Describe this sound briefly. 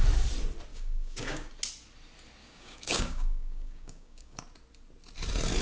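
A sealed cardboard shipping case being opened by hand. Tape and cardboard flaps rip in loud irregular tears, with knocks and scrapes as the wrapped card boxes inside are handled and set down.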